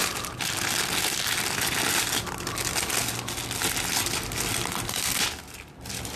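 Thin clear plastic bag crinkling and crackling as it is handled and pulled open, with sharp crackles throughout; it stops about five and a half seconds in.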